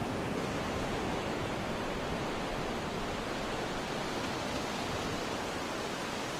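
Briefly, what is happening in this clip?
A soft, steady rushing noise with no tone or rhythm.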